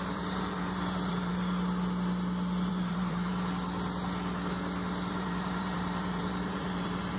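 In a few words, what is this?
truck engine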